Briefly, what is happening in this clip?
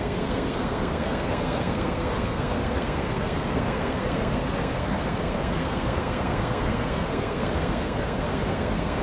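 Victoria Falls in heavy flow, a wide curtain of water plunging into its gorge: a loud, steady rush of falling water, unbroken throughout.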